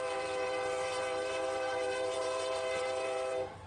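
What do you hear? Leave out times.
A diesel freight locomotive's multi-note air horn sounds a short blast.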